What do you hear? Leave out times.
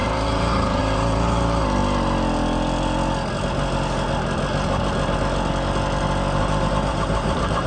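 Two-stroke motorized bicycle engine running under way through an expansion pipe with a silencer.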